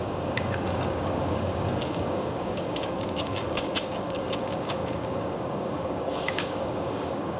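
Steel sleeves and threaded stud of an FD Grip rebar coupler clinking and clicking against each other as they are handled and screwed together: a quick run of light metallic clicks about two and a half to three and a half seconds in, and a couple more near the end, over a steady background hum.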